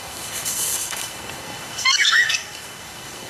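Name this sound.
cockatiel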